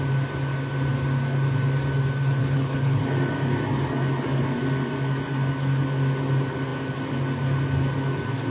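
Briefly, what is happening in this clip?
Creality Ender 3 V2 3D printer printing: a steady motor hum and whir as the print head moves, with a thin high whine held throughout.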